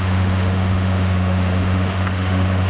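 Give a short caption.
Komatsu D53P bulldozer's diesel engine running steadily with a low drone while working soil.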